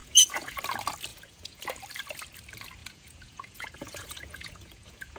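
Water dribbled from a cupped hand over a baby monkey in a plastic tub, with faint trickling and small splashes on and off. One louder, sharp, brief sound comes about two-thirds of half a second in.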